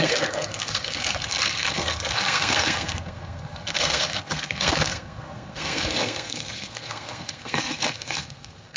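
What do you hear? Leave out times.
Plastic packaging being unwrapped by hand: a plastic courier mailer and black bubble wrap with clear tape crinkling, rustling and tearing in irregular bursts.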